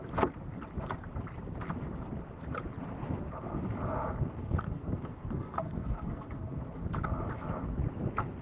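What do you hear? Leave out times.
Wind rumbling steadily on the microphone of a camera on a dinghy's bow, with choppy water slapping against the hull in irregular sharp knocks.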